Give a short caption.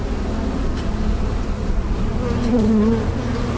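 Honeybees buzzing in a dense, wavering drone around hives being moved, over a steady low hum. A couple of sharp knocks come later on.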